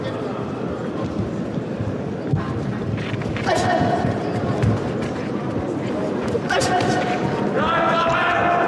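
Sounds of a boxing bout in a large hall: a single sharp thud about two and a half seconds in, short shouted calls from around the ring about three and a half and six and a half seconds in, and a longer call near the end.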